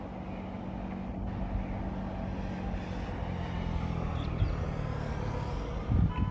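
WAG-5 electric locomotive hauling a long freight train towards the listener: a steady hum with the rumble of wheels on rail, slowly growing louder. Near the end comes a burst of loud low thumps.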